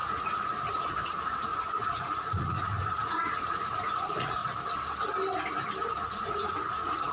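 Thick curry gravy bubbling at the boil in a steel kadai, small plops over a steady thin whine. There is one soft thud a little under two and a half seconds in, as paneer pieces go into the pot.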